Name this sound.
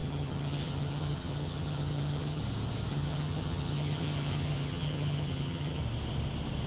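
motorboat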